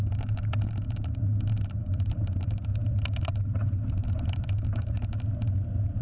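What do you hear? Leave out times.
Steady loud rumble of wind and trail noise on a handlebar-mounted camera as a mountain bike rolls fast over a dirt trail, with frequent small knocks and rattles from the bike jolting over bumps.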